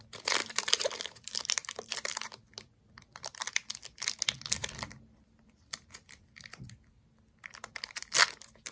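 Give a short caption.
Foil wrapper of a Pokémon card booster pack being torn open and crinkled, in crackly bursts with short pauses between them.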